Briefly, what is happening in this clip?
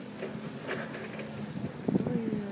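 Wind buffeting a phone's microphone outdoors, with faint voices in the background and a few scattered clicks.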